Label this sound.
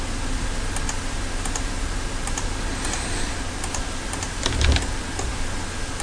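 computer mouse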